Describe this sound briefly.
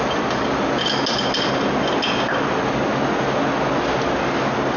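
Hand handling of the metal discharge cap and fittings on a hydraulic diaphragm metering pump head: light rubbing and scraping with a few short clicks and taps over a steady background hiss.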